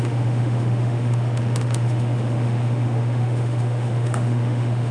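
A few faint, light clicks and rustles as a cylinder base gasket is slid down over the studs onto a two-stroke engine's crankcase, over a steady low hum.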